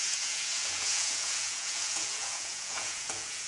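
Tomatoes and spices frying in hot oil in a steel kadhai, sizzling steadily. A few sharp metal clinks as a steel bowl and a perforated steel spatula knock against the pan while the powdered spices go in and are stirred.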